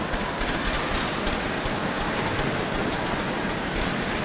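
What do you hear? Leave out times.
Steady crowd noise filling an indoor sports hall, with a few scattered sharp clicks or claps.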